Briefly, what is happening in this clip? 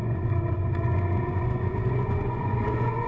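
Car engine and road rumble while driving.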